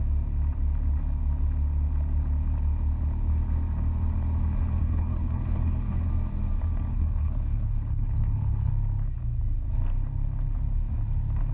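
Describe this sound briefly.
All-terrain vehicle engine running at a steady cruise along a dirt trail, a constant low rumble.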